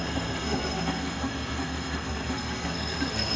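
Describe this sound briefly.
Manual Logan metal lathe running, its chuck spinning while a cutting tool turns a brass tube, with a steady low motor and gear hum. A thin high-pitched whine holds over it and sinks slightly in pitch.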